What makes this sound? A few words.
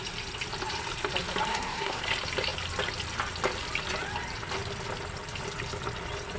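deep frying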